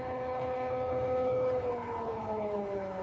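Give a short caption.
Benchtop thickness planer running with a steady high motor whine.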